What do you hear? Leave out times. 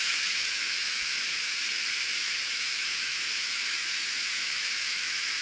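Fast stream water rushing over rocks, a steady hiss.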